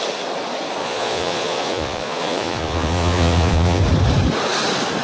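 Water rushing along the hull of a moving boat, with wind buffeting the microphone in low gusts about three seconds in.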